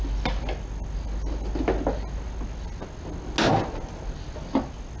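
A few scattered clicks and knocks of a wrench being handled and fitted onto a scooter mirror's hex lock nut, the loudest knock about three and a half seconds in.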